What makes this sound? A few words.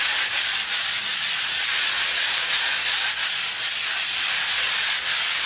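sandpaper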